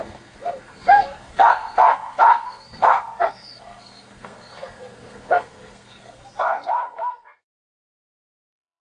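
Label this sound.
dog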